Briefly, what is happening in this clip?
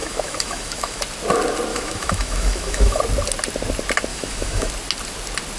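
Underwater ambience heard by a submerged camera.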